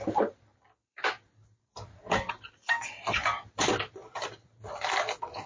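Plastic cling wrap pulled off its roll and stretched over a stainless steel bowl, crinkling and crackling in quick irregular strokes, after a few separate sharp clicks in the first two seconds.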